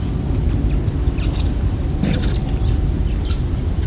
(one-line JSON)
{"title": "青螺村, Huxi Township - In the square", "date": "2014-10-21 17:30:00", "description": "In the square, in front of the temple, Birds singing, Small village\nZoom H2n MS +XY", "latitude": "23.60", "longitude": "119.65", "altitude": "4", "timezone": "Asia/Taipei"}